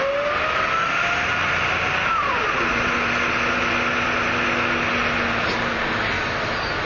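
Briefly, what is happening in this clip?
Jelcz M121M city bus engine and drivetrain heard from inside the cabin, rising in pitch as the bus accelerates.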